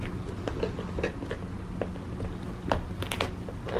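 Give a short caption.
A cat playing on a Petstages Scratch And Roll's artificial-grass surface, pawing and grabbing at a feather wand.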